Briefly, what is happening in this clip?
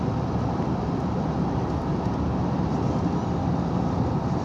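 Steady road and engine noise of a car travelling at speed on a multi-lane highway, heard from inside the cabin: an even low rumble with no sudden events.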